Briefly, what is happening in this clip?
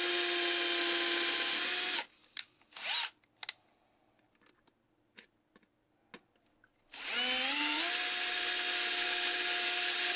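Cordless drill boring small pilot holes through a thin steel plate.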